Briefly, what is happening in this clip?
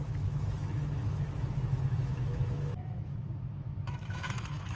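Honey boiling in a stainless steel saucepan, a steady bubbling.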